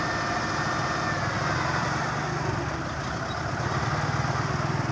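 Belarus tractor's diesel engine running steadily, with an even low throb.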